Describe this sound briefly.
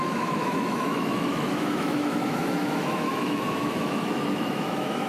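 Lucknow Metro train accelerating out of the station: a steady rolling noise of wheels on rails, with the electric traction motors' whine climbing slowly in pitch.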